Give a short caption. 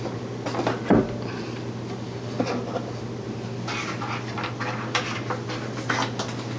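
Scattered light taps and clicks of a cat's paw working in the holes of a wooden treat-hunting platform.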